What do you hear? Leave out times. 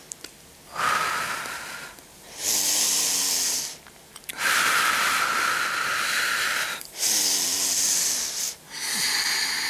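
A woman breathing deeply and audibly through the mouth.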